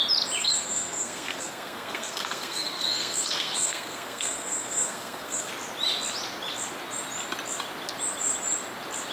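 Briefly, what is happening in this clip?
Small birds chirping and trilling in short repeated phrases over steady outdoor background noise.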